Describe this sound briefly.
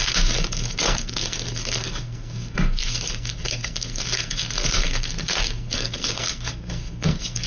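Foil trading-card packs of 2013 Innovation basketball being torn open and crinkled by hand, with the cards inside handled, in repeated rustling bursts.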